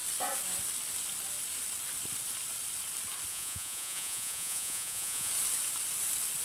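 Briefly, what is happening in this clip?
Marinated snakehead fish pieces sizzling steadily as they shallow-fry in hot oil in a pan.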